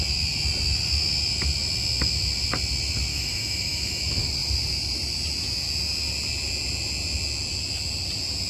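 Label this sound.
insects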